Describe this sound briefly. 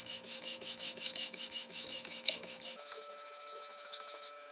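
A cloth is rubbed by hand quickly back and forth over a turned wooden mallet blank, working colourless shoe cream into the wood.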